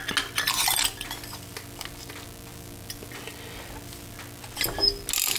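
Steel spark plug socket and extension clinking a few times as they are fitted onto a spark plug. Near the end, a hand ratchet clicking quickly as the spark plug is turned out.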